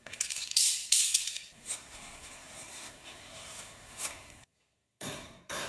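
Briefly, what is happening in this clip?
Leatherwork at a workbench, heard as a run of short clips that start and stop abruptly.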